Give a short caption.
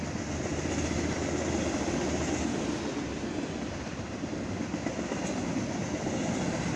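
BNSF mixed freight train's boxcars and tank cars rolling past steadily: continuous noise of steel wheels on rail, with rapid clicks as the wheels cross rail joints.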